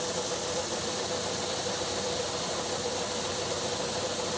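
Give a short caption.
Tractor-driven maize sheller running steadily while shelling corn cobs, a continuous machine noise with a steady hum and a high hiss as kernels pour out of the chute.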